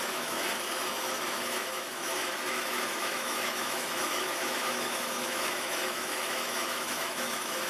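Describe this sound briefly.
Bench grinder with a fine wire wheel running steadily as small steel plane parts are held against it: a continuous scratching hiss over the motor's hum, wire-brushing rust off the parts.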